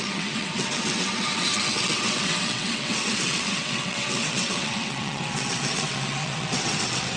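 Coal train's hopper cars rolling past, a steady rumble and clatter of wheels on rail, heard through a car's windshield. Near the end a steady low engine hum joins as the diesel locomotive at the tail of the train goes by.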